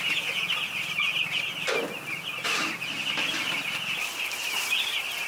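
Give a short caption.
A large flock of broiler chickens in a shed, many birds calling at once in a steady high chorus.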